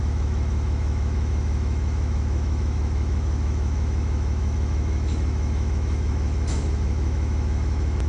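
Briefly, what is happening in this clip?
Tractor engine running at a steady speed, driving a New Holland 853 round baler through the PTO so its apron chain runs after an apron tube replacement, with a couple of short clicks along the way.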